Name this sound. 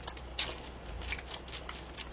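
chewing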